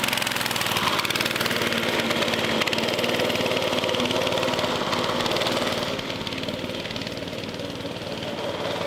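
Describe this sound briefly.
Predator 212 small single-cylinder four-stroke engine on a homemade wooden go-kart, running steadily under load as the kart drives.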